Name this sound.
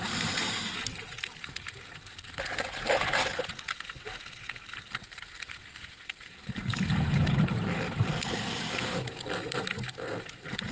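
scuba bubbles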